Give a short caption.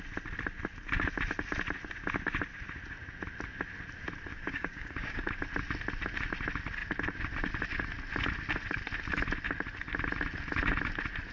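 Rattling and rumbling of a wheeled rig jolting fast over a rough dirt trail, with many small knocks, wind on the microphone and a steady high tone running underneath.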